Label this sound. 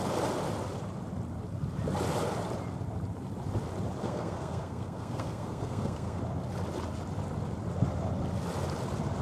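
waves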